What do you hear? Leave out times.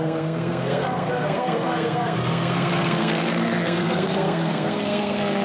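Several autocross race cars running hard on a dirt track, their engines revving up and dropping back again and again through gear changes and corners, with more than one engine heard at once.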